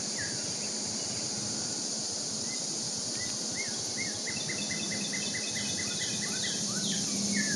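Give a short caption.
Steady high-pitched drone of an insect chorus, with a songbird singing now and then in runs of quick, falling chirps.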